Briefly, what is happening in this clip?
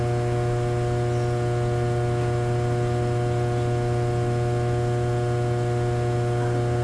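Steady electrical hum inside a standing electric railcar: a low drone with several fixed higher tones from the car's onboard electrical equipment.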